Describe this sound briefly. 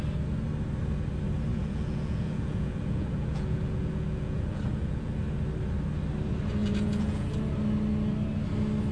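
Volvo EC380E crawler excavator's diesel engine and hydraulics running steadily under load, heard from inside the cab, the pitch shifting slightly as the boom and bucket work.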